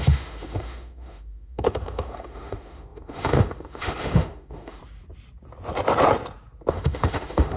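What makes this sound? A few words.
plastic bag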